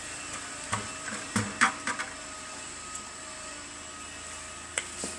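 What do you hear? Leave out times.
Scattered metal clanks and knocks as steel machining chips are dumped from containers into a scrap bin, over a steady background hum.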